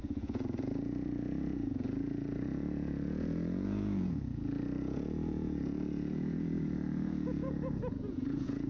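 Suzuki QuadSport Z400 ATV's single-cylinder four-stroke engine running under throttle as the quad is ridden through deep snow. The engine note swells and falls once about three and a half seconds in, and wavers again briefly near the end.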